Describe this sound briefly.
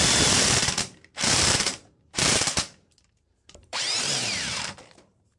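Electric impact wrench with a 5/16-inch socket driving a hex-head Tapcon masonry screw into concrete block, run in about seven short bursts.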